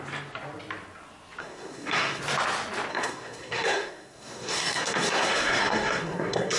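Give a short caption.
Backgammon dice and checkers clattering on the board in several sharp bursts of rattles and clacks.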